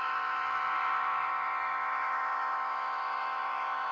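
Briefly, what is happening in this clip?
Air horn of a sound-equipped model diesel locomotive, played through its onboard speaker.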